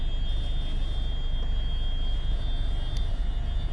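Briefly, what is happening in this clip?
Steady low engine and road rumble heard from inside a vehicle cabin in slow traffic.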